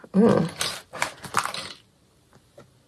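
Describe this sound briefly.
Tarot cards being handled and shuffled.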